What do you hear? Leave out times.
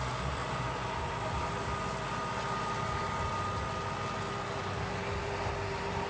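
Zetor Forterra tractor's diesel engine running steadily while pulling a corn planter, heard from a car driving alongside, with the car's own low rumble under it.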